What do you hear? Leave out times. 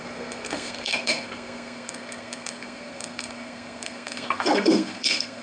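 Computer keyboard typing in bursts.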